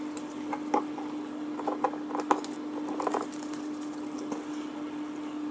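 Light clicks and taps of small screws, a hex screwdriver and carbon-fibre frame plates being handled while screwing a front brace onto a drone motor, mostly in the first three and a half seconds, over a faint steady hum.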